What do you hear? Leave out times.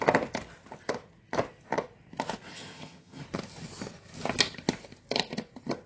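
A yellow Labrador retriever chewing on a plastic soda bottle: irregular crinkling and crackling of the plastic, with short pauses between bouts.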